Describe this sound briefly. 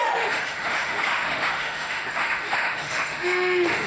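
A small group clapping and cheering.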